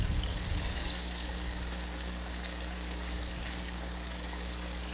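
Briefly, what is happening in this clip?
Shallow water running steadily in a roadside ditch.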